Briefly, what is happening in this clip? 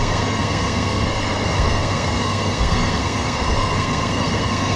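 Steady hiss from an idle microphone and audio line.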